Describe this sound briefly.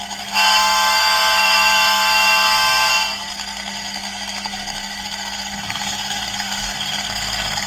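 Sound decoder of a digitised model Alco diesel locomotive playing through its speaker: a steady low engine hum.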